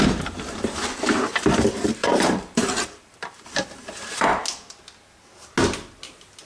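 Plastic bottles of a hand-pump brake bleeder knocking and clunking against a wooden workbench and cardboard box as they are unpacked and set down: a string of separate knocks, the later ones about a second or more apart.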